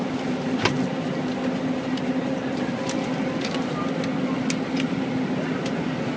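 Steady running hum of a coach bus heard from inside the cabin, holding one even low tone, with scattered light clicks and knocks, the sharpest about half a second in.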